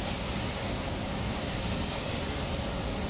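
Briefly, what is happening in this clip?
Compressed-air paint spray gun hissing steadily as it sprays paint onto a car body, with a steady low rumble underneath.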